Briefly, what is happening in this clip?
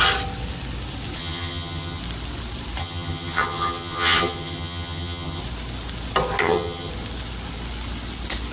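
Steel spatula scraping and turning sizzling chicken fajitas with peppers and onions on a large flat steel griddle.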